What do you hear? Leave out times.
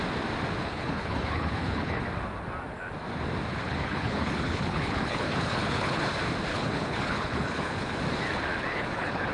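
Airflow hitting the microphone of a paraglider pilot's camera in flight.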